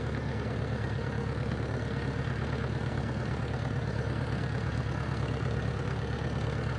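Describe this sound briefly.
Cessna 140 light airplane's engine and propeller droning steadily in cruise flight.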